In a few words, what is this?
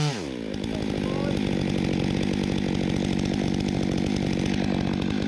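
chainsaw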